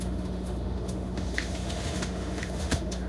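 Small dog chewing and smacking on a piece of cooked bacon, heard as faint scattered wet clicks over a steady low hum.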